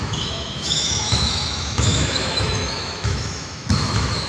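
Basketball being dribbled on a court floor, bouncing in irregular thuds, with short high-pitched squeaks over it.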